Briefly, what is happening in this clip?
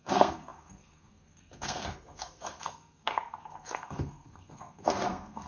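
Stainless steel hawkbill knife scraping and prying coconut meat away from the inside of the shell.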